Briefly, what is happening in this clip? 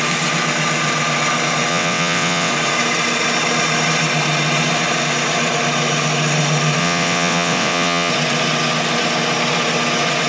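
7x16 mini lathe running steadily, its motor and gears giving a constant whine, while the cutting tool turns down an aluminum bar.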